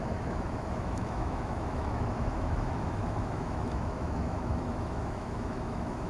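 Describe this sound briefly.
Steady background noise, a constant rumble and hiss like distant road traffic, with a faint hum and a few small clicks.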